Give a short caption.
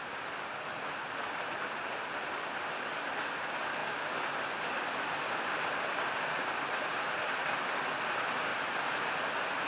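Rain falling in a summer thunderstorm.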